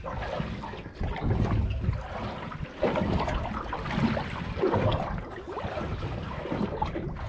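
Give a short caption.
Water splashing and sloshing against a small boat, with irregular knocks and thumps from handling on board.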